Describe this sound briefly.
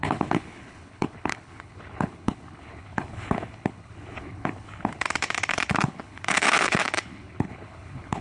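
96-shot consumer firework cake firing.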